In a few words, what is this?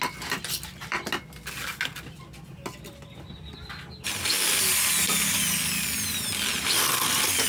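electric drill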